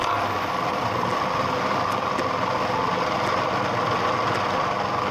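Electric food processor running steadily, its blade churning a thick fish-and-egg-white paste; the motor switches on abruptly about a quarter second in.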